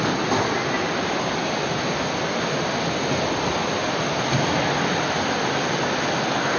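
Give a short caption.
Floodwater from an overflowing creek rushing down a town street in a flash flood: a loud, steady rush of torrential water.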